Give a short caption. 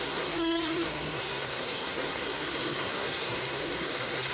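White electric stand mixer (a hand mixer on its bowl stand) running steadily, beaters churning cookie dough, with an even motor whine.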